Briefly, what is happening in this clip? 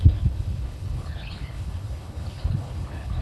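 Small birds chirping in short scattered calls over an uneven low rumble of wind on the microphone.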